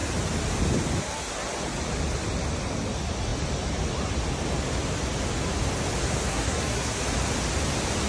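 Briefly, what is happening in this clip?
Steady, loud roar of Niagara's Horseshoe Falls heard close up from its base: an even rush of falling water and spray.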